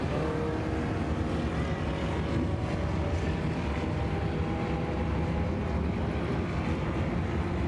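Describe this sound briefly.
Pack of small compact race cars lapping a dirt oval: several engines running at once, their pitches rising and falling as they come off and onto the throttle.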